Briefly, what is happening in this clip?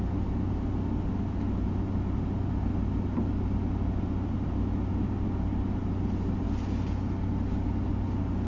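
Steady low mechanical hum in the background.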